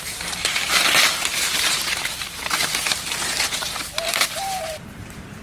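Large green tree leaves rustling and crackling as they are plucked by hand from a branch, with a few sharp snaps as the stalks break. The rustling stops about four and a half seconds in.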